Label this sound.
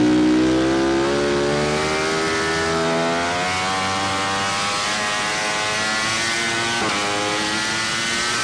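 motorcycle engine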